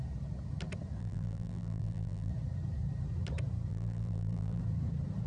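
A steady low rumble on the microphone, with three quick double clicks of a computer mouse: under a second in, about three and a half seconds in, and at the very end.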